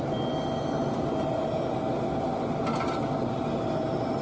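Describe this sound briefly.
A JR Kyushu 415 series 1500-number electric multiple unit pulls slowly into the platform, giving a steady running hum with a constant tone.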